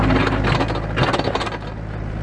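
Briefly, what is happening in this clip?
Hyundai mini excavator digging a trench across a gravel driveway: the bucket scrapes and crunches through gravel and rock over the steady hum of its running engine.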